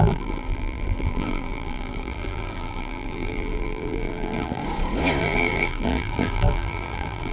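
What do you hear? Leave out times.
Dirt bike engine heard from the riding bike itself, its pitch rising and falling again and again as the throttle is worked. A few sharp knocks cut in over it.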